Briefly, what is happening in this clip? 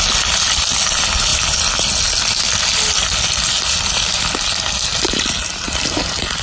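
Bacon sizzling in a cast-iron skillet over an open campfire, a steady hiss with a few sharp pops.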